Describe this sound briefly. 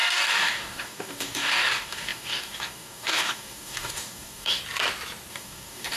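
Knockoff LEGO-style plastic building bricks being handled and pressed together: irregular clicks and clacks of hard plastic.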